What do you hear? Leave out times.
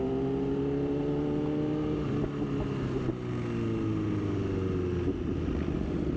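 BMW S1000RR's inline-four engine idling steadily.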